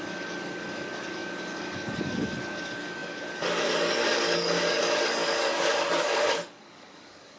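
Bench grinder grinding a steel trigger guard blank to shape. A lighter pass with a steady whine runs for about four seconds, then the grinding grows louder for about three seconds and stops abruptly. It starts up loud again right at the end.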